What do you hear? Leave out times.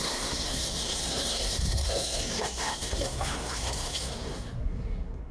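Water jetting from a garden hose spray nozzle onto a lawn mower's deck and engine and splashing off the pavement.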